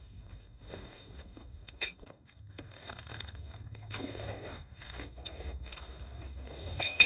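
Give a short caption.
Floured chicken legs deep-frying in hot oil.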